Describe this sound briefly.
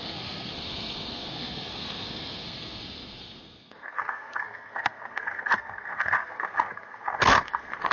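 Surf breaking and washing on the shore as a steady rushing.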